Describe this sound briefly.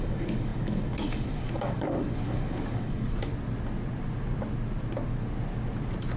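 Light, scattered metallic clicks and taps of a screwdriver and small steel parts as a screw is backed out of a 1920s Monroe mechanical calculator's mechanism.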